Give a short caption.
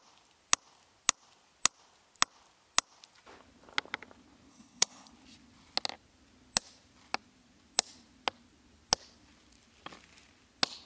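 Hand hammer striking steel chisels and forged splitting wedges set in a stone block.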